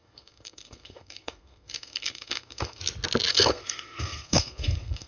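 Rustling and scraping of a chest armor plate being pressed on and adjusted over a fabric jumpsuit, held with hook-and-loop fastener, with one sharp click past the middle. It starts after a couple of seconds of near silence.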